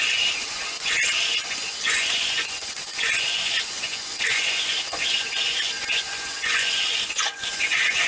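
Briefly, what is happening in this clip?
A bathroom tap runs into the sink while she splashes water onto her face and rubs off a dried clay face mask.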